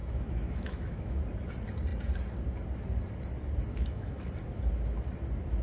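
A person chewing a bite of a soft, sweet soybean-filled snack close to the microphone, with scattered small wet mouth clicks over a low steady rumble.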